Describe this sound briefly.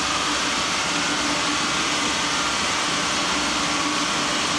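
Steady, unchanging drone of a car on a chassis dynamometer with a large cooling fan blowing at it: an Audi A4 B5's 1.9 TDI diesel held at one constant speed on the rollers, with no revving, mixed with the rush of the fan.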